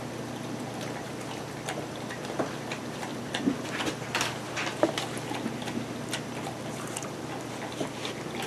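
Sheltie licking and eating out of a small glass dish: faint, irregular clicks and clinks of tongue and teeth against the glass.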